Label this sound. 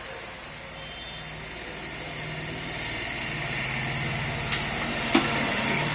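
vehicle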